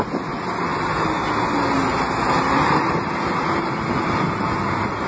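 Diesel engine of a Grove GMK7450 all-terrain mobile crane running steadily.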